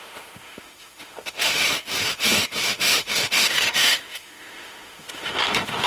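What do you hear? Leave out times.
Silky folding pruning saw cutting into a freshly cut branch.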